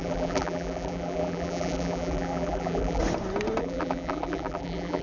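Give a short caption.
Car driving, heard from inside the cabin: a steady engine hum and road noise.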